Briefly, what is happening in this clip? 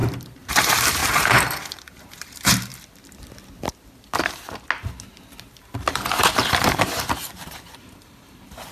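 Plastic packaging crinkling and rustling in bursts as it is handled: a bubble-wrap pouch and a sealed plastic bag.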